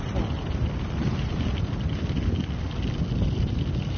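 Wind rushing and rumbling over a phone's microphone carried by a skier descending at speed, mixed with the hiss of skis sliding on snow; steady throughout.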